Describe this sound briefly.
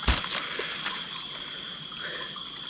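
Insects droning steadily in two even high-pitched tones.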